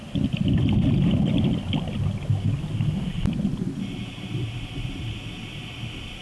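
Scuba diver's regulator breathing, heard underwater: a loud burst of exhaled bubbles rumbling and crackling about half a second in, a sharp click about three and a half seconds in, then a steady hiss.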